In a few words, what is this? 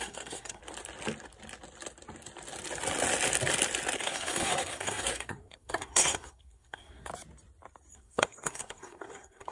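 food pouch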